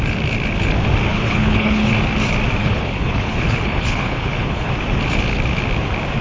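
Airflow rushing over an onboard camera on a radio-controlled glider in flight: a steady wind rush with a constant higher hiss, and a brief low hum about one and a half seconds in.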